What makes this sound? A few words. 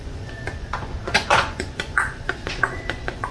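makeup items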